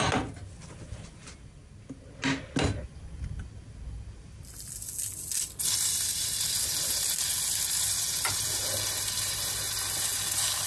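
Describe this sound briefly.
A few glass clinks from mugs being handled.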